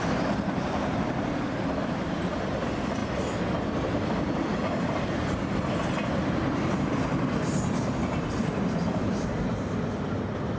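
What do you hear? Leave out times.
Conrail trailer-on-flatcar freight train rolling past, a loud steady rumble and rattle of the flatcars' steel wheels on the rails.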